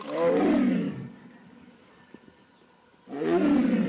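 A tiger roaring twice, each roar about a second long and about three seconds apart.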